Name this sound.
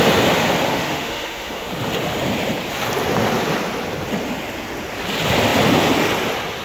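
sea waves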